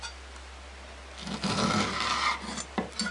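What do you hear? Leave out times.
Long kitchen knife drawn in long slicing strokes through a raw white fish fillet, the blade scraping along a wooden cutting board, three strokes in all.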